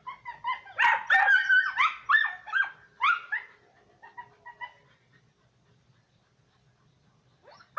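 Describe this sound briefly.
A pack of dogs barking at a cat they are hunting. The barks come in three volleys of quick, sharp barks.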